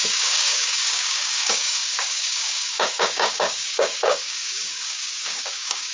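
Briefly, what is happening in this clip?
Seasoning for rice frying in hot oil in an aluminium pot over a wood fire: a steady sizzle.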